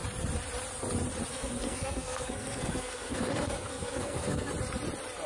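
A dense, agitated swarm of Africanized (killer) honey bees buzzing steadily around the microphone, stirred up from a hive in an old car's gas tank. A low rumble of wind on the microphone lies under the buzz.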